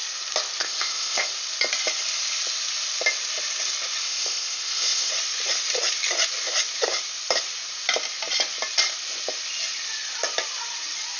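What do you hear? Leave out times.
Spice paste sizzling in hot oil in a metal pot, with a steady hiss, while a spatula stirs it and scrapes and clicks against the pot many times.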